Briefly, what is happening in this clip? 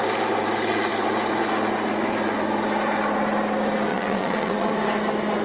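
Large military transport helicopter flying a low pass: loud, steady rotor and turbine noise over a low hum, its tones slowly falling in pitch as it goes by.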